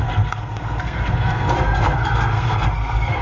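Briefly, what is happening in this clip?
Steady low rumble of a vehicle driving, heard from inside the vehicle.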